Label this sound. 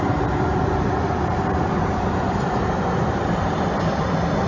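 airliner cabin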